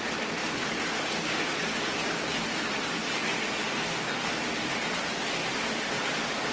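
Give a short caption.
Industrial waste shredding line running: a dense, steady clatter of shredded scrap riding the belt conveyors and tumbling off their ends, over the running machinery.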